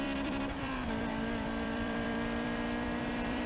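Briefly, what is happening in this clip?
Ariel Atom's engine under hard track driving, heard from on board.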